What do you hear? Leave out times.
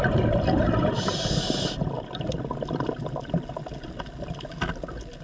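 Scuba diver's breathing through a regulator, heard underwater: two long runs of exhaled bubbles bubbling past the camera.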